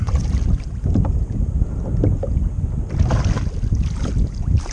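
Wind buffeting the microphone over water moving around a kayak's hull, with a few short clicks scattered through.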